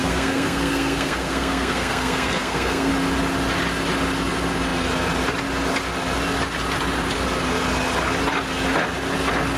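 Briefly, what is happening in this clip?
Volvo crawler excavator's diesel engine running steadily with a constant hum while the machine swings and loads.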